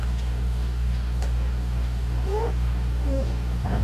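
Steady low electrical hum, with two faint, short, pitched sounds in the second half.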